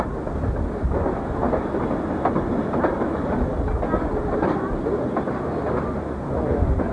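Excursion train car rolling along the rails, heard from on board: a steady rumble with irregular clicks and clanks from the wheels and running gear.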